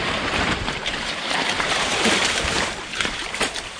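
Water sloshing and splashing as a drag net is hauled through shallow water, with scattered sharper splashes.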